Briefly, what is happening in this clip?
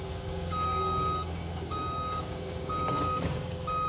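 Diesel engine of a CAT skid steer loader running steadily.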